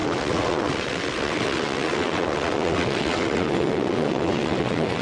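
Wind buffeting the microphone over the running engine of a Piper PA-28-181 Archer II, its four-cylinder Lycoming, as the light aircraft rolls along the runway.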